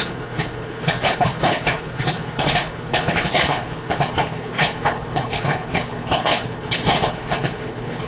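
Popcorn popping in a Chef'n PopTop popper inside a running microwave oven: rapid, irregular pops, several a second, at full pace, over the microwave's steady hum.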